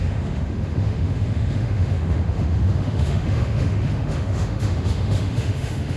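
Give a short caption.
Freight train rolling past: a loud, steady low rumble of wheels on rail, with clicks as the wheels cross the rail joints.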